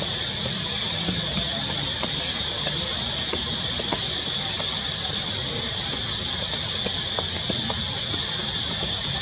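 Steady high-pitched drone of insects, even throughout, with a few faint clicks, the sharpest about three and a half seconds in.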